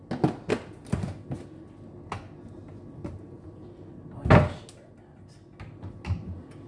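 A scattering of short clicks and knocks from things being handled in a kitchen, the loudest a sharp knock about four and a half seconds in, over a faint steady hum.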